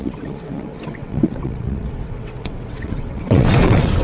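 Water sloshing around a plastic fishing kayak, with wind on the action camera's microphone, as a low rumbling noise. A sudden, much louder rush of noise comes in near the end.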